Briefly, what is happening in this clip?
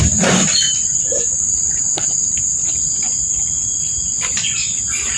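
Kittens eating shredded meat from a plastic tray, with small scattered chewing and tray clicks, over a steady high insect drone.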